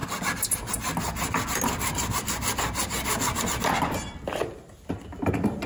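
Hacksaw sawing through the molded plastic connector piece on a speaker frame, in quick, even back-and-forth strokes. The sawing stops about four and a half seconds in, followed by a couple of light knocks.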